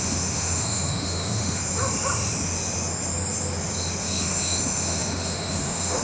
Soundscapes > Nature
Night Alley Ambience – Crickets and Distant Dogs (Goa)